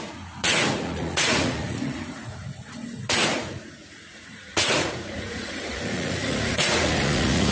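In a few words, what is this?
bangs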